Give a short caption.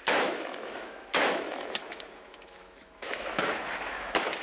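Rifle gunfire in a built-up area.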